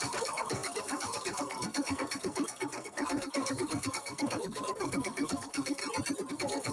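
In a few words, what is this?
sewing machine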